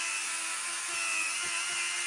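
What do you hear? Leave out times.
A handheld rotary tool runs at high speed with a steady whine, scrubbing rust off the steel housing and end cap of a car heater blower motor. Its pitch wavers as the bit bears on the metal.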